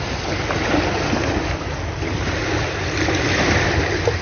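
Sea waves washing steadily against a rocky shore, a continuous even rush of water.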